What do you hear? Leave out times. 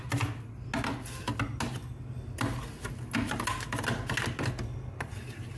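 Fingers digging and scraping through thick, fluffy frost build-up in a freezer compartment.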